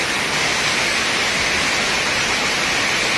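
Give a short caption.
Steady heavy rain falling: an even, unbroken hiss with no separate drops or thunder standing out.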